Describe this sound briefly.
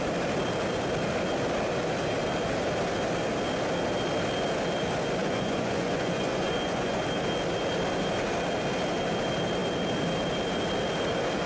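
Potato french fry production line machinery running: a steady, loud mechanical noise with a thin, constant high whine over it.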